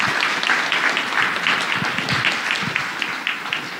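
Audience applauding, faint, the clapping thinning out and dying away near the end.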